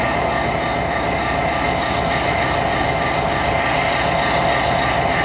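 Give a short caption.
Diesel locomotive hauling a train of ore wagons slowly past, a steady low rumble from the engine and rolling wheels with several high, slightly gliding whining tones over it.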